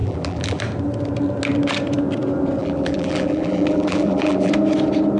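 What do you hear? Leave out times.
Padded paper mailing envelope being opened and handled: crinkling, rustling paper with sharp crackles.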